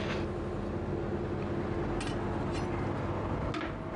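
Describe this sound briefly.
Steady kitchen hum with a few sharp clicks and knocks from a knife and hands working on a plastic cutting board, as a sea squirt is cut and peeled open.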